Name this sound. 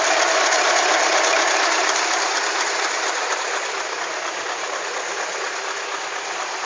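diesel engine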